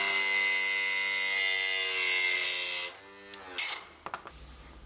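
Electric piston-ring end-gap grinder running with a steady whine. It is switched off about two and a half seconds in and winds down in pitch, followed by a few sharp clicks as the ring is handled.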